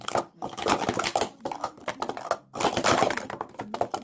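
Plastic sport-stacking cups (Speed Stacks) clattering in rapid, irregular clicks and slides as hands stack and unstack them at speed on a mat during a timed run.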